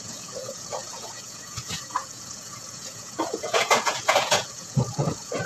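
A utensil stirring diced lamb in a stainless steel pot: a quick run of scrapes and clicks against the pot about three seconds in, with a few faint ticks before it.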